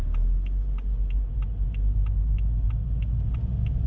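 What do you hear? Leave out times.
A car driving.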